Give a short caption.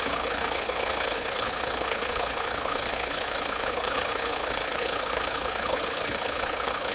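Audi 80's 1.9 TDI (1Z) four-cylinder turbodiesel idling with its diesel clatter, just after starting.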